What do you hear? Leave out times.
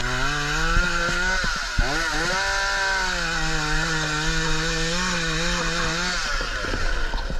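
Two-stroke gas chainsaw cutting through the fibrous frond bases of a Mexican fan palm. Its engine pitch sags and recovers as the chain bites, and the throttle drops back briefly several times between cuts.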